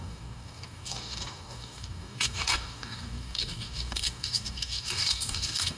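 Plastic snack package being handled and opened: crinkling, rustling plastic with several sharp clicks and snaps, the loudest about five and a half seconds in.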